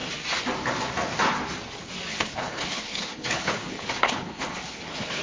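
Wooden cake trays scraping and knocking on the floor of a brick bakery oven as they are pushed in with a long pole, with irregular knocks about a second apart.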